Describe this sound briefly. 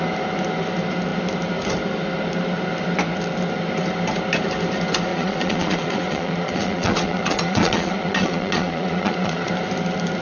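Steady hum of a forge running, its blower or burner holding one pitch throughout. Scattered clicks and scrapes of metal being handled at the forge sound over it.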